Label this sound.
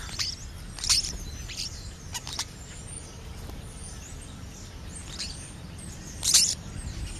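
starling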